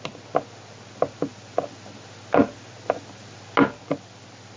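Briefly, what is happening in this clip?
Irregular knocks and taps of a hard plastic toy figure on a hard surface, about a dozen in all, three of them much louder than the rest.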